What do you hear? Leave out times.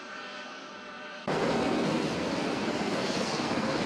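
Aircraft engines running.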